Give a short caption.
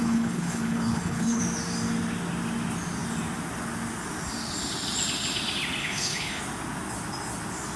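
Birds calling in repeated chattering bursts over a steady wash of ambient noise.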